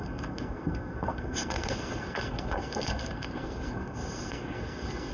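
Pages of a picture book being turned and handled: a few soft rustles and light taps in the first few seconds.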